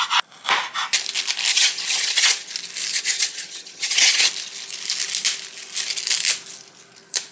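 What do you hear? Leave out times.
Kitchen food preparation.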